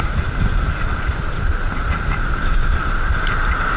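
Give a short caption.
Wind rumbling on the microphone and road noise from a bicycle rolling on Specialized Nimbus 700x35 Armadillo tyres, with a steady high hum and a few light clicks.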